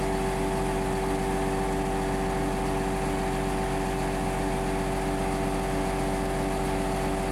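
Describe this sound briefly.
Heavy diesel engine running steadily at constant revs, with a steady whine over its drone.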